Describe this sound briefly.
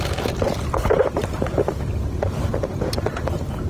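Ice and fruit pieces sloshing and rattling in a plastic cup of iced Starbucks Refresher as it is swirled to mix it, with a few louder clicks along the way.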